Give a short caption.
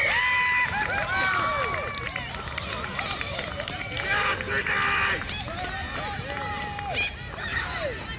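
Several high-pitched voices, children and spectators, shouting and calling out across an open sports field, overlapping and unscripted.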